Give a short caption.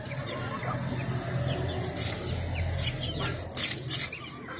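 A flock of hens clucking as they peck at food.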